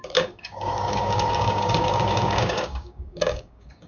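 Straight-stitch sewing machine running steadily for about two seconds, stitching a straight seam through fabric, with a constant tone under the rapid stitching. A couple of clicks come just before it starts, and a quick scissors snip follows near the end.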